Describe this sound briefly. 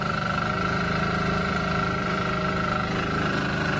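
Jansen MB-2000 mini excavator's engine running steadily while it digs, with a constant high whine over the engine note that dips briefly several times.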